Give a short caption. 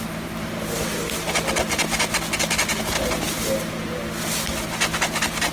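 A gold coin scraping the scratch-off coating from an instant lottery ticket: runs of quick, faint scratching strokes with short pauses between spots.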